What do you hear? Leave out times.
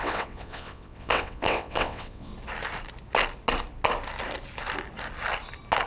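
A knife blade stabbing small slits into a cardboard tube wrapped in masking tape, a dozen or so sharp, irregular clicks; the slits are cut so the firecracker grenade bursts more readily.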